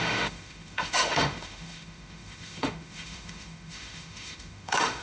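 Vegetable and pork filling sizzling in a frying wok for about a second, then cutting off suddenly. Afterwards a metal spoon and wooden spatula clack against the wok about five times as the filling is tossed, loudest a little past four and a half seconds in.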